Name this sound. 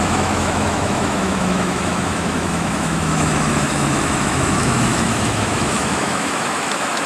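fire truck siren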